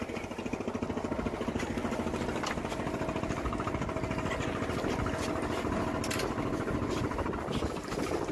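Boat engine running steadily with a rapid, even throb.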